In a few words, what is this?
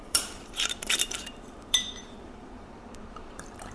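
bottle pouring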